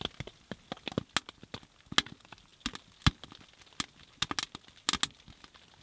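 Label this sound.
wood fire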